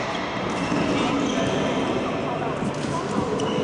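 Echoing sports-hall background of indistinct voices, with a few short knocks, typical of play on nearby badminton courts.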